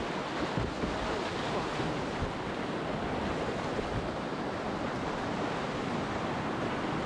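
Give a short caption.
Whitewater of a steep mountain creek rushing and churning, heard from a kayak running the rapids.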